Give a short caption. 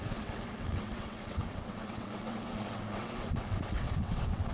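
Wind buffeting the microphone in irregular gusts, over a steady rushing hiss.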